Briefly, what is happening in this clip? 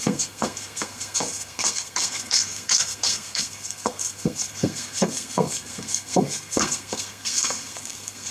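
A bowl scraper working a buttery dough in a stainless steel mixing bowl.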